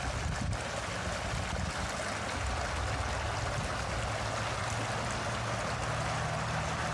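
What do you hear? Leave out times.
Shallow brook running over rocks: a steady rush and burble of flowing water.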